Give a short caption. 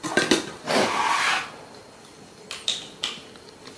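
Scattered light knocks, clatters and scuffs as baby macaques move about on a tiled floor, one handling a plastic milk bottle.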